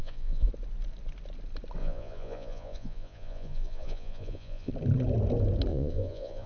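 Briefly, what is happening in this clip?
Underwater sound picked up by a submerged camera while snorkeling: a low muffled rumble of water moving around the camera, with scattered small clicks and crackles.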